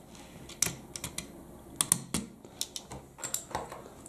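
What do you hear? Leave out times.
Irregular small clicks and taps of plastic Lego parts being handled while a rubber tyre is worked onto a plastic wheel rim.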